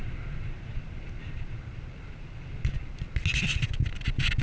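Low rumble of wind on the microphone and a bicycle rolling along a paved path. From about two and a half seconds in, a run of sharp clicks and knocks, the loudest near the end, as a hand handles the action camera.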